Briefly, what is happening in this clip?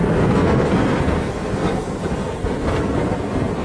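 Strong, gusty wind buffeting the microphone: the inflow wind rushing into a supercell thunderstorm, which the uploader estimates at 50 to 60 mph. It swells in gusts.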